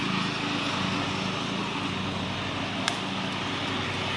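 A steady low mechanical hum under an even hiss, with one sharp click about three seconds in.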